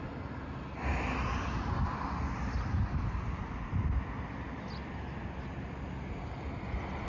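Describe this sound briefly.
Outdoor ambience of road traffic.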